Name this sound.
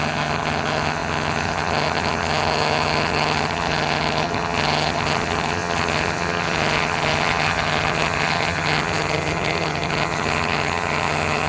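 tractor engine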